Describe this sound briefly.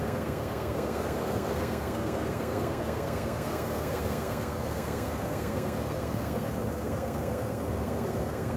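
Tractor-driven threshing machine running steadily under load with its tractor engine, threshing pearl millet: a loud, even mechanical roar.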